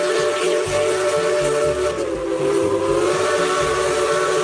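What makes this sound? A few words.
steam whistle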